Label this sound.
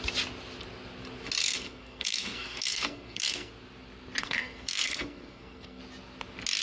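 ratchet wrench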